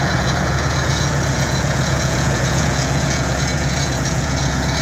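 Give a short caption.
New Holland TR96 combine's diesel engine running steadily at a low, even speed, a constant low hum with no change in pitch.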